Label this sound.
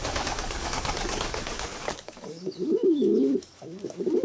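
pigeon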